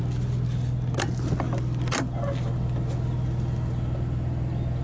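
Two sharp clicks about a second apart, the second louder, from an RV's exterior storage compartment door and latch being worked. Under them runs a steady low motor hum.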